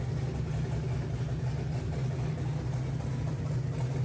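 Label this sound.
car engine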